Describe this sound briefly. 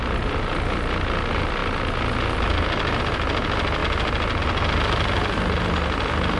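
Moving bus heard from inside the cabin: a steady low engine rumble under the rush of road and wind noise.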